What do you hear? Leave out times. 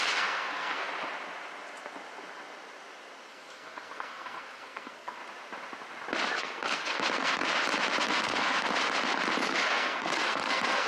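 Aerial fireworks.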